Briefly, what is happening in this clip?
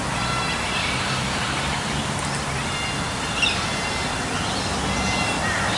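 Chorus of small songbirds: many short, high chirps and whistles repeating throughout, over a low steady hum.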